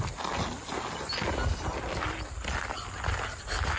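Footsteps on a gravel walking track, an irregular run of short steps.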